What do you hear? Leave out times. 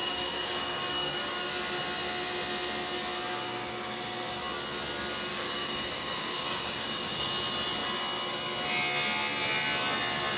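Table saw running and ripping plywood into strips, the blade cutting through the sheet as it is fed.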